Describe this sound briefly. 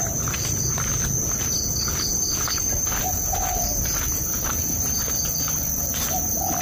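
Rural outdoor ambience: a steady high-pitched insect trill.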